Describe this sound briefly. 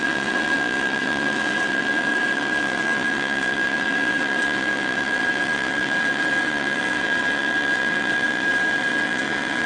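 Airbus A320's IAE V2500 turbofan engines at climb power, heard from inside the cabin: a loud, steady roar with a low drone and a high whine held throughout.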